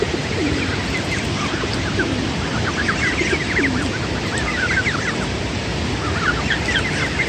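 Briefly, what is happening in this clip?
Steady rush of a waterfall.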